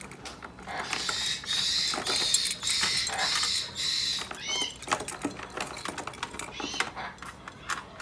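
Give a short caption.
Yellow-crowned Amazon parrot chicks being hand-fed from a syringe, giving fast rhythmic begging calls in two stretches while they take the formula.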